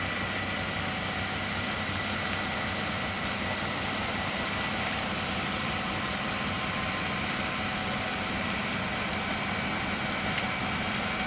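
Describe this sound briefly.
Fendt 516 Vario tractor running at steady engine speed, powering its Dalen front-mounted snow blower as it throws snow up the chute into a dump truck.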